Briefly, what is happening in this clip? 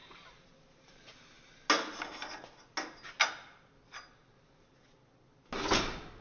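Scattered knocks and clanks of hand tools and metal parts being handled on an engine during installation.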